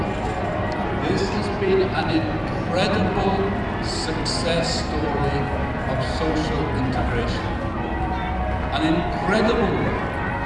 neoscenes: bells and Irish speech
Sydney NSW, Australia